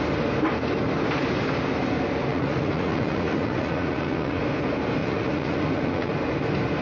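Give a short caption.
Steady drone of a tugboat's engine while towing, mixed with wind and sea noise.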